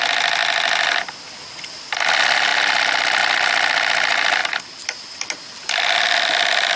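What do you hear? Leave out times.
Graham Industries TVR-1A twin-cylinder model steam engine running with a rapid, even exhaust beat.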